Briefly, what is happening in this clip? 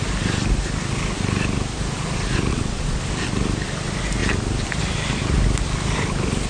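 Domestic tabby cat purring faintly and steadily while its head and cheeks are brushed with a soft plastic bristle brush, with light brushing strokes and a tiny click or two.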